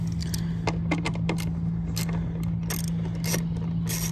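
Socket ratchet wrench clicking in short, irregular runs as a bolt on a push-mower engine is turned, with metal tool clinks. A steady low hum runs underneath.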